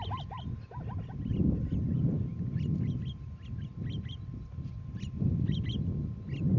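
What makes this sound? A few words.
animal call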